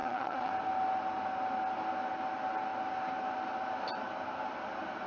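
A steady machine hum with a constant whine over fan-like noise, and a single light click about four seconds in.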